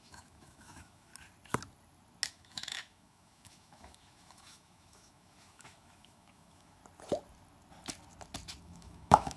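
Slime and its plastic tubs being handled right at the microphone: scattered taps, clicks and soft sticky handling noises. The loudest is a sharp knock near the end, with another about one and a half seconds in.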